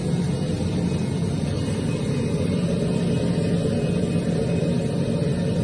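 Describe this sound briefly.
Hydraulic power unit of a gravity die casting machine running steadily, its electric motor and pump making a low hum as they drive the machine's hydraulic cylinder.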